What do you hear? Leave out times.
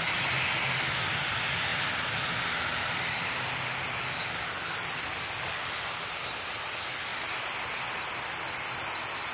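ATR 72-600 turboprop airliner taxiing with both Pratt & Whitney PW127 engines running and its propellers turning, a steady engine hum with a high whine.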